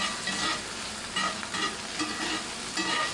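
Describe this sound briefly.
Onions and sweet peppers sizzling as they stir-fry in hot oil in a cast-iron skillet, with scattered light clicks and taps.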